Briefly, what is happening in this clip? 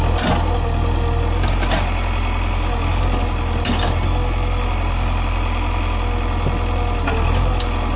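JCB backhoe loader's diesel engine running steadily as its backhoe arm works.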